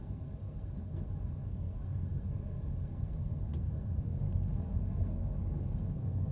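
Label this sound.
car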